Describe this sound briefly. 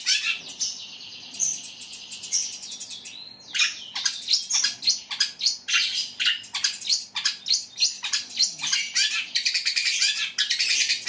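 Caged long-tailed shrike (cendet) singing loudly in rapid chattering runs, imitating the squabbling calls of fighting sparrows.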